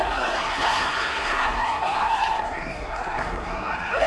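Several overlapping voices calling out and chattering in a large, echoing sports hall, with a few faint thuds from the mats.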